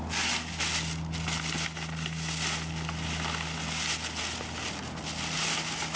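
Irregular crunching, rustling noises in bursts for most of the clip, over a steady low hum.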